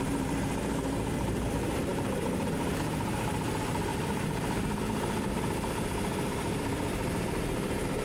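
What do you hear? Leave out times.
Honda Monkey Z50 minibike's small single-cylinder four-stroke engine idling steadily.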